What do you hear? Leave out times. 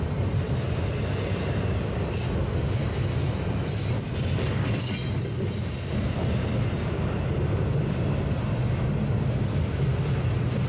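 Double-stack intermodal well cars of a freight train rolling past close by: a loud, steady rumble of steel wheels on rail with many short clicks throughout.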